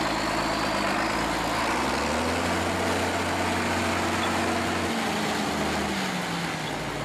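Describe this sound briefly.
A 1973 John Deere 4630's six-cylinder turbocharged diesel engine running as the tractor is driven.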